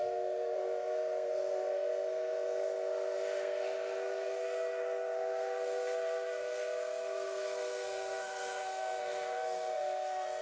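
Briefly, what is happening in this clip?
Steam whistle of the Japanese class C12 tank locomotive C12-66, sounding several tones at once.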